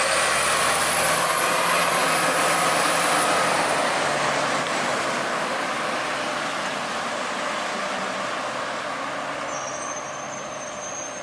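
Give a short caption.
Orion VII city bus driving away.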